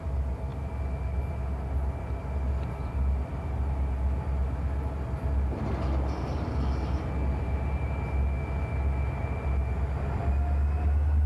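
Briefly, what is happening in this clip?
A lashup of EMD diesel locomotives, an SD40T-2 leading SD45-type units, working a freight train.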